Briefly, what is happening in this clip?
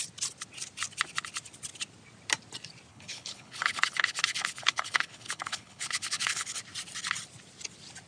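Stiff brush scrubbing caked dirt off the plastic housing of a Stihl MS170C chainsaw: quick back-and-forth strokes coming in bursts with short pauses.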